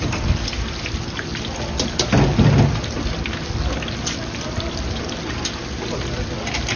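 Battered Korean fritters deep-frying in a wok of hot oil: a steady sizzle full of scattered sharp crackles and pops, swelling louder for a moment about two and a half seconds in.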